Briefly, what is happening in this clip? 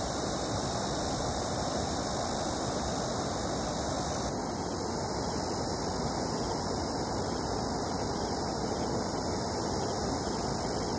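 Steady rushing noise of flowing river water, with no distinct splashes.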